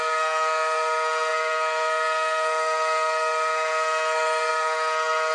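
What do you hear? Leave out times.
Federal Signal Model 5T outdoor warning siren sounding a loud, steady tone at full pitch, without rising or falling. This is the steady Alert signal of a monthly warning-siren test.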